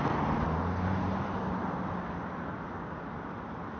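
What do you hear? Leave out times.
Steady road traffic passing close by on a bridge.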